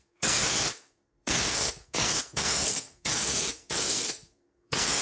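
Coilhose chrome air blow gun with a safety nozzle, triggered in a rapid series of about eight short blasts of compressed air, each a hiss of roughly half a second with a sharp stop. The air flow is extremely strong.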